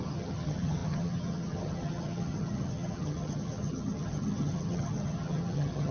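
Hitachi ZW310 wheel loader's diesel engine running under load as it drives its bucket into a sand pile: a steady low hum that grows a little louder about half a second in.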